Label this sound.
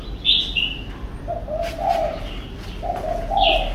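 dove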